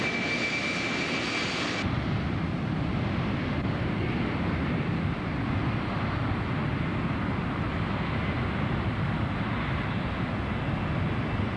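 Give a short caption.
Boeing 747-300 jet engines whining with several high tones, some sliding in pitch, as the airliner taxis.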